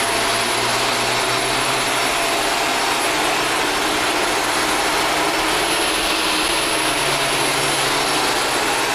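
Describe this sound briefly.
Shark Stratos upright vacuum switching on.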